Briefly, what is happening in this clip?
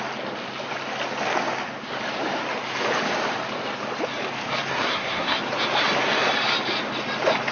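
A broad rushing noise.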